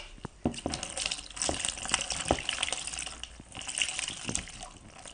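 Water poured from a small bowl over a shampooed rabbit in a plastic tub, splashing and dripping into the tub in irregular small splashes as a hand works the wet fur: the shampoo being rinsed off.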